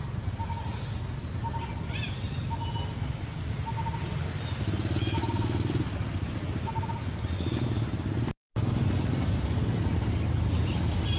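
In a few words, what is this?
ambience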